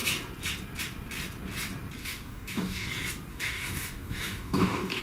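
1961 Gillette Adjustable (G2) safety razor, set to 7 with a Gillette Nacet blade, scraping through lathered stubble on the neck and jaw: a series of short, faint raspy strokes, about two or three a second.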